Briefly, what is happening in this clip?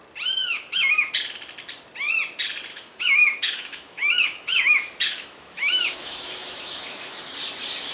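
Birds at dawn.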